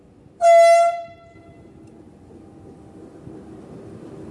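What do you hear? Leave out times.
SNCF TGV inOui high-speed train sounding its horn: a short toot.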